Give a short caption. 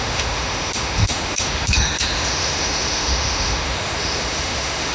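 Flint being struck against the steel of a tinderbox to throw sparks: about ten sharp, high clicks in two irregular runs, several close together.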